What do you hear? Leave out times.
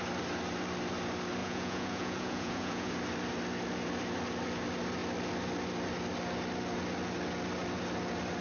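The Cummins GTA14G1 turbocharged natural-gas inline-six engine of a 250 kW standby generator set, running at a constant governed speed. It makes a steady, unchanging engine drone with a hum and hiss over it.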